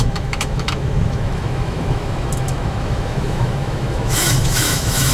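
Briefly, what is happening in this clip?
Boeing 737NG flight deck while taxiing after landing: a steady low rumble of the engines at idle and the aircraft rolling.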